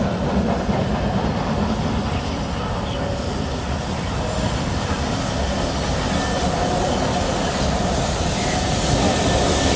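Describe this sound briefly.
Jordan Hejaz Railway steam locomotive hauling passenger coaches along the track, its running and rumbling growing louder as it approaches.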